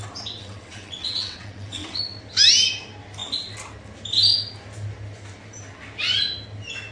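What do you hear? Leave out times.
Canaries chirping: short, scattered high calls.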